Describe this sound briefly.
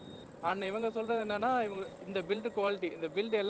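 Speech: a voice talking steadily.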